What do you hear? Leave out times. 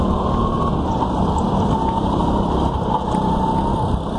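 Go-kart engines running hard, the driver's own engine's pitch climbing on the straights and dropping back into the corners, over and over, with other karts close by.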